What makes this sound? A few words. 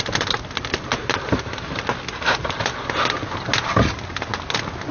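campfire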